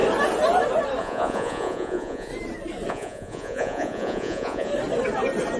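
Indistinct talking and chatter with no clear words, somewhat quieter around the middle.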